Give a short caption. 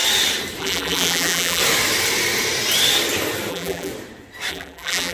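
Small brushed electric motor and drivetrain of a 1/10 RC drift car whirring in bursts of throttle, rising and falling, with its hard plastic tyres scrubbing across a concrete floor.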